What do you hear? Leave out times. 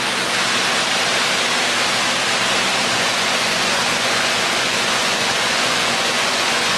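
A steady, unchanging hiss with a faint low hum beneath it, and nothing standing out from it.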